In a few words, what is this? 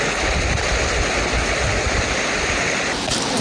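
ambient noise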